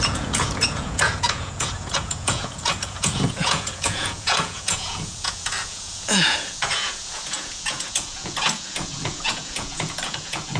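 Steel 3-ton floor jack rattling and clanking as it is pulled out by its long handle across concrete: a run of irregular metal clicks and knocks, with a brief falling squeak about six seconds in.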